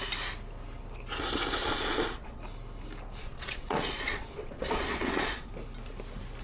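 Cold spicy mixed noodles (bibim-myeon) being slurped with chopsticks: four airy slurps, each about half a second to a second long, with a sharp click of chopsticks or bowl about three and a half seconds in.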